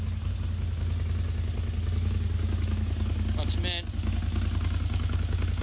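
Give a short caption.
CFMoto ZForce 950 Sport side-by-side's V-twin engine idling steadily with a low, even hum.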